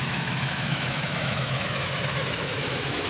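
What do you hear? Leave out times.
Steady rumble of a passing vehicle.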